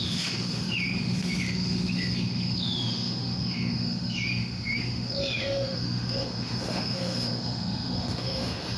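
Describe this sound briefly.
Outdoor ambience: a steady high-pitched insect trill.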